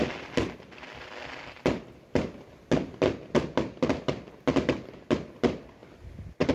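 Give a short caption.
Aerial fireworks display: about twenty sharp bangs from bursting shells at irregular intervals, some in quick clusters.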